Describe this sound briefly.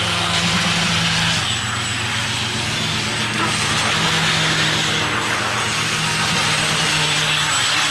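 RC jetboat's brushless electric motor (a D3542 1450 kV) running hard, its whine rising and falling as the throttle is worked through fast runs and turns, with the hiss of water spray from the jet.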